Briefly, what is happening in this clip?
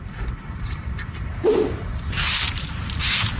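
A single thump.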